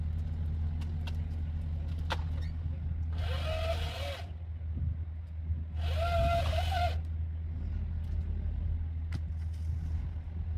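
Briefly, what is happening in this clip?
Steady low drone of the Magni telehandler's diesel engine running while it works the Woodcracker shear boom in a tree.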